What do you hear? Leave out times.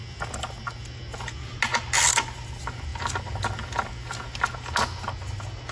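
Scattered sharp clicks and light taps of hand tools and intake parts while the hose clamps and hardware are tightened down, over a low steady hum.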